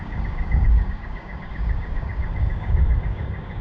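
Steady, fast chirping of a calling insect, about eight even pulses a second, with low rumbling bumps on the microphone about one second and three seconds in.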